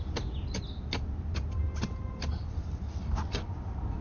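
Hand trowel digging into dry garden soil: a run of short, irregular scrapes and stabs, about two or three a second, with faint bird chirps behind.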